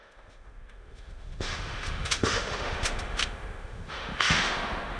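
Footsteps on dirt and the knock and rattle of gear as people move between shooting positions, with several sharp clicks. A short loud rustle comes about four and a half seconds in.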